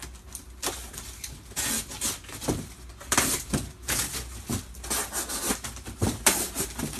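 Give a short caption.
Corrugated cardboard box being cut and handled: irregular scraping, crackling and sharp knocks as slits are cut along its fold lines so the box can be bent round.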